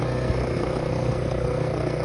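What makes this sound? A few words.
ATV engine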